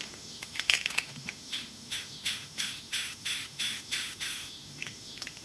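Light metallic clicking, about four clicks a second, as the crankshaft of a Stihl leaf-blower two-stroke engine is turned and rocked by hand in its crankcase to check the bearings, one of which is a little worn. The clicking stops about four seconds in.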